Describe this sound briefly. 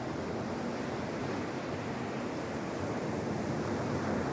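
Sea waves breaking and washing up a pebble beach.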